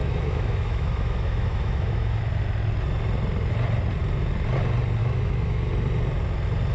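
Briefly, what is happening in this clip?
Motor vehicle on the move down a mountain pass: a steady loud rush of wind and road noise.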